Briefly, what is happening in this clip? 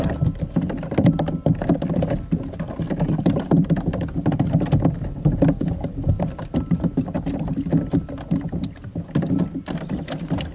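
Continuous sloshing and irregular patter of seawater against the plastic hull of a Hobie Outback fishing kayak.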